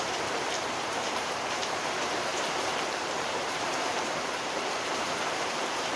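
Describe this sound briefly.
Steady rain falling: an even hiss of many drops that keeps on without let-up.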